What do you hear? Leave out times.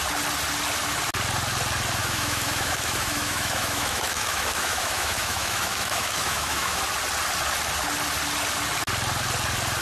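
Water swirling and rushing steadily in a whirlpool vortex.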